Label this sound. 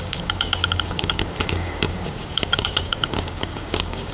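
insect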